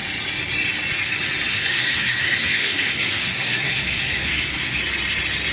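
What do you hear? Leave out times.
Steady workshop machinery noise.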